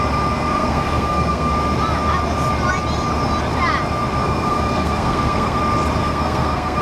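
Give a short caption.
Cabin noise inside a Bombardier CRJ-900 airliner on final approach: a steady rush of airflow with a constant high whine from its CF34 turbofan engines.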